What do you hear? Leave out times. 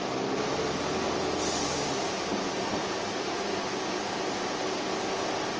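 Interior ride noise of a NABI 31-LFW bus under way: its Cummins L Gas natural-gas engine and ZF automatic transmission droning steadily with road noise.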